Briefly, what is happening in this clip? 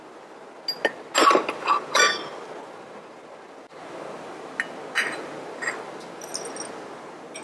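Miniature stainless-steel pot and bowl clinking against each other.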